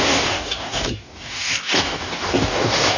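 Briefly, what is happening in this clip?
Rifle and gear being handled at a shooting bench: rustling and scraping, with a few sharp clicks.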